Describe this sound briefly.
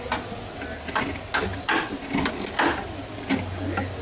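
Wood-carving chisel struck with a mallet, cutting into solid wood.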